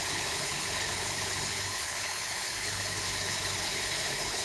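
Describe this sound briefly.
Electric drill running steadily under load with a high motor whine, boring a bolt hole through deck lumber with a bit that has been dulled.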